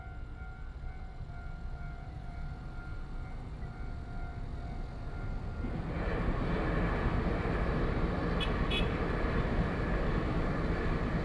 At the junction of the railway crossing, Traffic sound, The train runs through